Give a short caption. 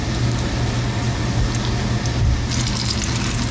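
Panko-breaded porgy fillets sizzling and crackling in hot vegetable oil in a cast-iron skillet.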